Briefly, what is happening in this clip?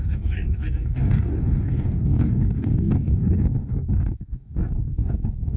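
Strong wind buffeting the camera microphone.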